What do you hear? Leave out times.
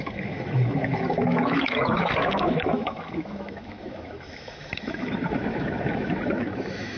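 Underwater sound of a scuba diver breathing through a regulator: a low steady rush.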